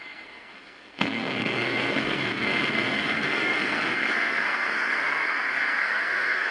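Steady rushing static-like noise with a thin high whine through it, jumping suddenly louder about half a second in.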